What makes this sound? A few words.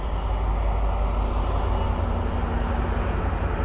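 train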